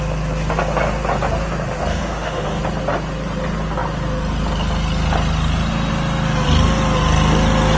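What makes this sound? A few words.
skid steer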